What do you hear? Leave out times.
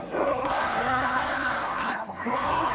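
A group of men chanting and shouting loudly together in long, drawn-out phrases with brief breaks, with hand claps among them.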